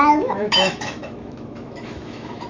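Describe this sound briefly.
Dishes and cutlery clinking at irregular intervals, a dozen or so sharp separate clinks.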